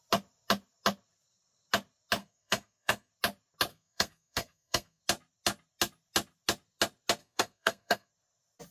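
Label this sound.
chopping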